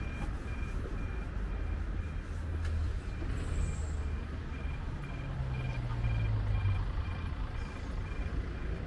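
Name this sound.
crossing signal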